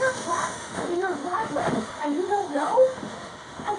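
People talking, their words indistinct.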